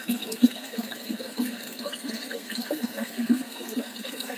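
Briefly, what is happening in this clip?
Small stream of water spilling over a rock lip into a shallow pool, a steady splashing trickle.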